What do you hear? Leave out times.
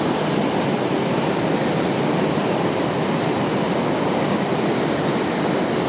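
Mountain creek rushing through a rocky whitewater chute.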